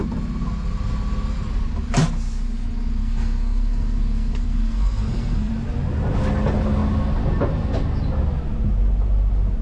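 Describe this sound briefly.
Cab interior of a 2018 Dennis Eagle Elite 6 refuse lorry: its diesel engine running steadily as the lorry pulls away and turns.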